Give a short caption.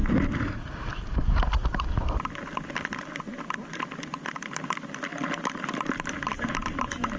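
Raindrops pattering close to the microphone, a dense irregular ticking.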